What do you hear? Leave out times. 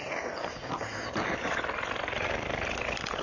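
Steady scratchy rustle of camera handling noise, a hand and fingers rubbing over the camera body and microphone as it is moved around.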